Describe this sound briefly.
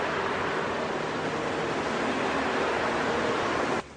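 Road traffic noise, a steady broad rush that slowly grows louder.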